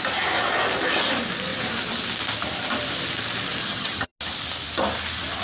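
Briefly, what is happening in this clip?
Steel spatula stirring and scraping fried paneer, onion and capsicum in a black non-stick kadai, over a steady frying sizzle.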